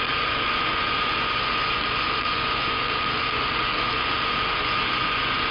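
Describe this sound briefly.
Fishing boat's engine running steadily and loudly, a constant drone with a high whine held at one pitch throughout.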